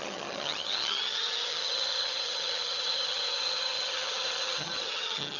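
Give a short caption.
Shop dust extractor running steadily.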